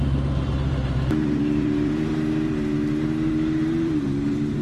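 Engines of a supercharged 5.7-litre Hemi V8 car and a turbocharged three-cylinder Can-Am Maverick X3 running while the two sit staged side by side before a launch. The engine sound changes abruptly about a second in, then holds at an even pitch with a slight dip near the end.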